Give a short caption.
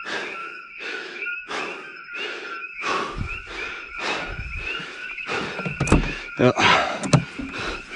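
Steady two-note night chorus of coqui frogs.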